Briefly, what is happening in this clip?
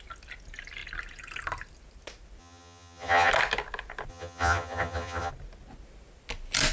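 Hard plastic toy fire truck playset being handled: scattered clicks and knocks as the ladder and parts are moved.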